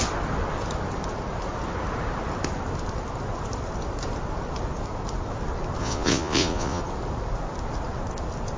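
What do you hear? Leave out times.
Wood fire crackling in a fireplace, with sharp pops scattered through.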